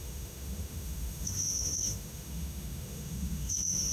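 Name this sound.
hummingbird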